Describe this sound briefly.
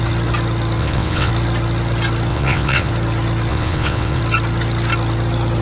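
Farmall H tractor's four-cylinder engine running steadily while pulling a disk harrow.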